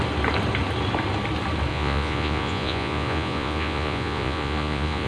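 Chicken pakodi pieces deep-frying in hot oil in a kadai: a steady bubbling sizzle with scattered small pops.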